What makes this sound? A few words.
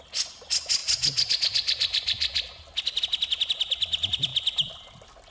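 bulbul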